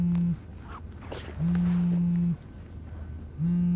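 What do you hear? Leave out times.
iPhone vibrating with an incoming call.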